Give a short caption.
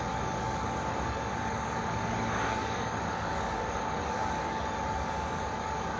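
Komatsu hydraulic excavator running steadily as it digs and loads.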